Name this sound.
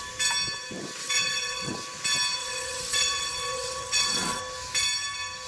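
steam whistle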